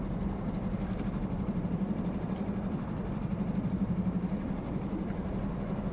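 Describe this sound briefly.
A small outboard motor on an inflatable skiff running with a steady low hum over wind and water noise.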